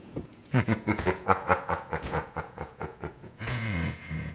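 A man laughing: a fast run of short 'ha' pulses for about three seconds, ending in one long drawn-out note near the end.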